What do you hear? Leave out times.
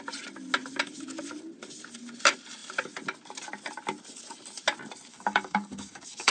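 Plastic and glass toiletry jars and bottles being picked up and set down on a wooden cabinet shelf, a quick run of clicks and knocks.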